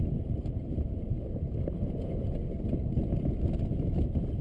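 Golf cart riding along: a steady low rumble from the moving cart, mixed with wind buffeting on the microphone.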